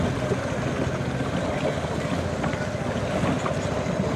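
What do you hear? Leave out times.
Small boat motor running steadily, with fast low pulsing under a rough, even noise.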